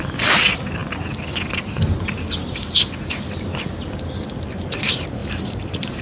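Cat chewing and licking a piece of cheese on the floor: a run of small wet clicks and smacks, with a short louder noisy burst a little under half a second in and a sharp click about two and a half seconds in.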